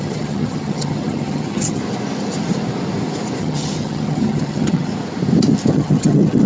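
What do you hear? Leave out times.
Automatic car wash heard from inside the car's cabin: a steady hiss of wash water over the car.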